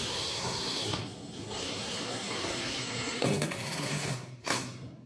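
Cordless drill running steadily with a high whine as it drills a pilot hole in the fiberglass flange for a stainless screw, then a louder, rougher burst about three and a half seconds in, followed by a short sharp knock.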